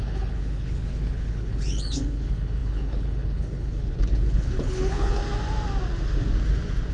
The harbor in Santa Cruz de La Palma performs a kind of Sing Sang.
A mix created by the wind, the waves pushing into the sheltered harbor basin, the pontoons that are always slightly in motion, and the running engines of the just loading large ferries.